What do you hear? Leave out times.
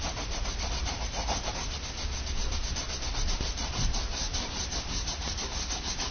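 Coloured pencil shading on paper.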